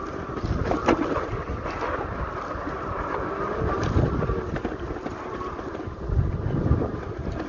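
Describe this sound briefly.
Wind buffeting the microphone over the steady whine of a two-wheel-drive Philodo fat-tire e-bike's hub motors under way.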